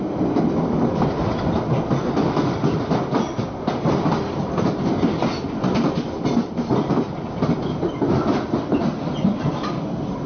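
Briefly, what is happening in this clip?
Piccadilly line 1973 Stock Underground train running at speed, heard from inside the carriage: a loud steady rumble of wheels on rail with clickety-clack over the rail joints.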